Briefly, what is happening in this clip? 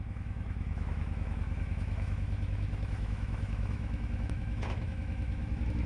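Cruiser motorcycle engine running, a steady low pulsing rumble.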